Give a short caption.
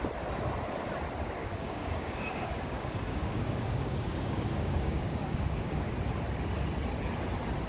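Steady noise of city street traffic, with wind rumbling on the phone's microphone.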